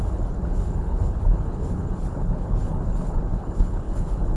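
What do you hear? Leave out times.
Steady low rumble of road and engine noise inside a car driving along a street.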